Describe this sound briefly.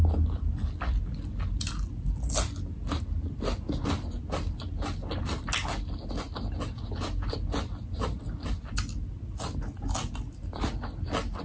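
Close-up eating sounds: a person chewing a mouthful of rice and meat, with many small crunches and wet mouth clicks in a steady irregular run.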